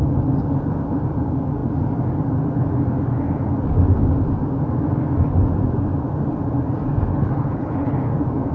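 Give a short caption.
Car engine and tyre rumble heard from inside the cabin of a moving car.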